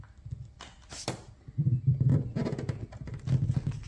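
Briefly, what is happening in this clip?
Handling noise close to the microphone.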